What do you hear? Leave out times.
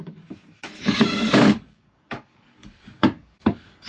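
Power drill run in repeated short bursts while fixing an overhead kitchen cupboard in place.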